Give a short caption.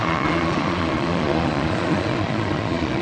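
BNSF double-stack intermodal train passing close by.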